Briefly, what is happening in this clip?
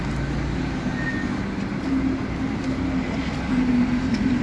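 Street traffic.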